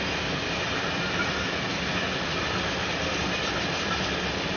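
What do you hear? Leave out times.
SBB Re 460 electric locomotive and IC 2000 double-deck coaches passing at speed.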